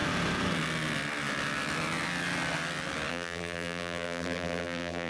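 A pack of dirt track racing motorcycles running hard, several engines at high revs together, with the pitch dipping and climbing again about two seconds in.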